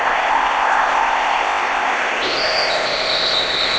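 Large audience applauding steadily. A thin, high, steady whistle-like tone comes in about halfway through.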